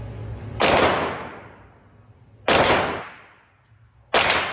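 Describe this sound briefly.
Firearm shots, about nineteen in all, each echoing briefly.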